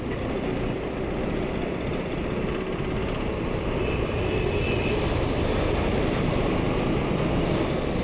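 Steady riding noise from a Bajaj Pulsar NS200 motorcycle under way in traffic: wind rushing over the helmet microphone, with the engine running underneath.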